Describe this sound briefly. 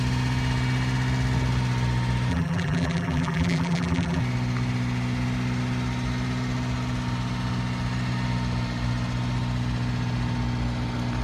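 Subaru Sambar kei truck's small 660 cc four-cylinder engine idling steadily, an even low hum.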